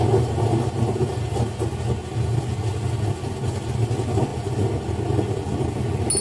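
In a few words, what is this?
hand bell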